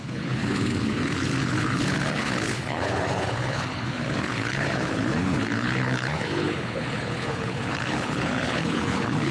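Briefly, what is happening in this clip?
Four-stroke Honda CRF450R motocross bike engine revving hard.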